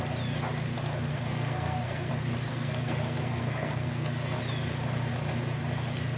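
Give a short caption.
A steady low mechanical drone, unchanging throughout, under a faint hiss with a few scattered small ticks.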